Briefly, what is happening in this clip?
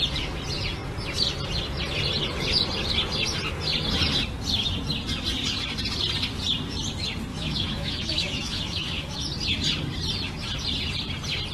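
A dense, continuous chorus of songbirds chirping and twittering, many short high calls overlapping, over a faint low background rumble.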